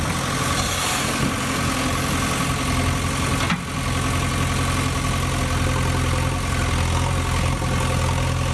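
Heavy engine idling steadily with a low, even sound, like a tractor or backhoe idle. There is a single sharp click about three and a half seconds in.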